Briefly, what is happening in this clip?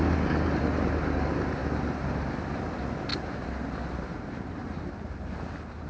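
A bus passes close by on the street.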